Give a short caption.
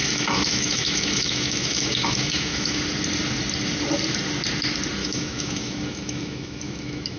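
Corn tortillas frying in hot oil in a skillet.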